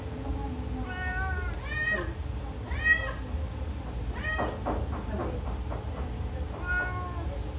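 Newborn kittens mewing: about six short, high-pitched calls spread through the time, each rising and falling in pitch, over a steady low hum.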